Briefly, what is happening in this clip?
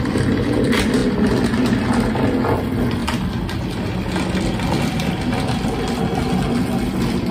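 Mantua General model steam locomotive running along the track, its replacement can motor and gearing humming steadily.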